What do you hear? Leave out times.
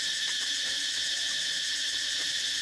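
Steady, high-pitched chorus of insects, an unbroken drone, with a few faint clicks and taps scattered through it.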